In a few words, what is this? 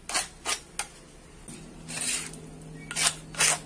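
stone mortar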